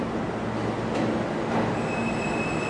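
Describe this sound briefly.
Old stainless-steel New York subway train pulling out of the station.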